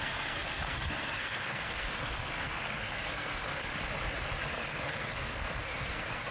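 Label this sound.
waterfall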